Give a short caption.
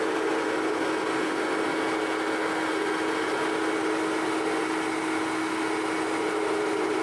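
Hot-air gun running steadily, a motor hum under the rush of air, heating a brass reservoir's filler-neck joint for soft soldering.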